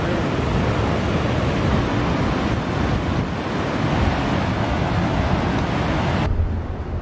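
Water pouring over a dam spillway and churning white below it: a loud, steady rush. Near the end it drops off abruptly to a quieter, duller noise.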